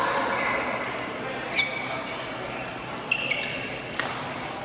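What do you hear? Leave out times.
Badminton rally: rackets striking a shuttlecock with sharp pings, about five hits.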